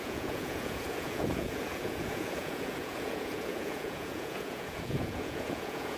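Sailboat heeled and sailing at about eight and a half knots: steady rush of water along the hull and waves splashing past, with wind buffeting the microphone. A couple of slightly louder splashes come about one and four and a half seconds in.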